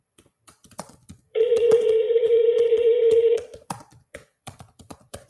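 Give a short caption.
Outgoing-call ringback tone heard through a smartphone's speaker.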